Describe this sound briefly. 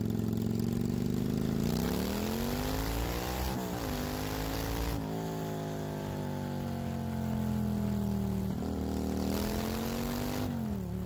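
1995 Kawasaki Vulcan 750 liquid-cooled V-twin running at a steady low speed under way.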